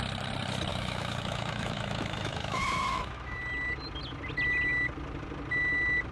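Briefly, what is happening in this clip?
Tractor engine running steadily.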